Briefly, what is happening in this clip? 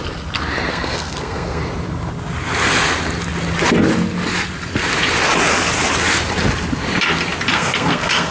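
Steel chain clinking and rattling, with scattered sharp metal knocks as the chain is worked under load to drag a steel trailer-frame bridge. A faint steady low hum runs underneath.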